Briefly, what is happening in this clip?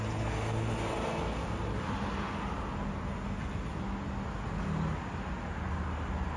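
Road traffic.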